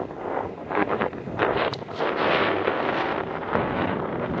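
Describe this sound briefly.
Aprilia Tuono 1000 motorcycle running under way, its loudness surging and easing several times, mixed with wind buffeting on the microphone.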